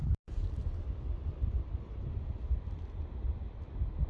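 Wind buffeting the phone's microphone over open lake water: an uneven, gusting low rumble, cut by a brief dropout to silence just under half a second in.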